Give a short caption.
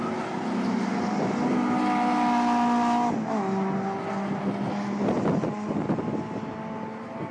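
Cars lapping a race circuit at speed: engines rev up through the gears and drop back at each gear change, rising and falling as one car after another passes.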